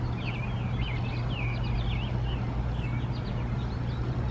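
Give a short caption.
Many birds chirping, a dense run of short, quick chirps, over a steady low hum.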